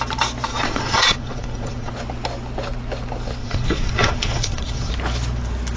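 Hands handling a plastic flexible-conduit connector and a bundle of cables: small plastic clicks and rustling of corrugated plastic conduit, with one sharp click about a second in. A steady low hum runs underneath.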